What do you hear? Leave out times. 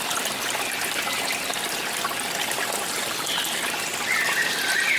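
Small birds singing and chirping over a steady trickle of running water.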